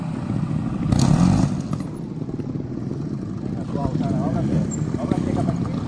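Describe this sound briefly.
Trials motorcycle engines running and being blipped, the revs rising and falling several times.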